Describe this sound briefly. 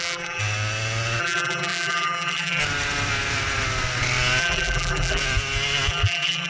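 Racing kart's engine heard onboard at race pace: its pitch climbs steadily along each straight and drops sharply into each corner, several times over.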